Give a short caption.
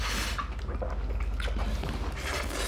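Close-miked eating: fingers mixing rice on plates, chewing and lip-smacking, a dense run of small wet clicks and squelches, over a steady low hum.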